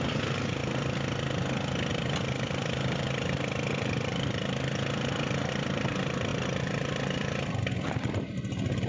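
Motorcycle engine of a Philippine tricycle running steadily while under way, heard from the sidecar with road and wind noise. It eases briefly near the end.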